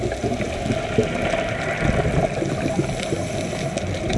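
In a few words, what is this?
scuba bubbles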